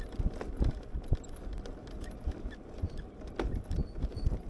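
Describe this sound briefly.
Electric scooter riding over a rough concrete lane: irregular knocking and rattling from the bike over the bumps, over a low rumble of wind on the microphone.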